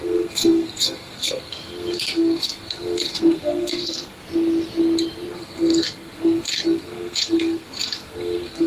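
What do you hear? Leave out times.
Large tailor's scissors cutting through blouse fabric.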